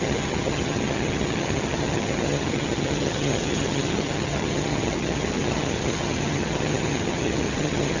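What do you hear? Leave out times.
Steady rush of water pouring over a concrete weir and churning white just below it, an even, unbroken noise.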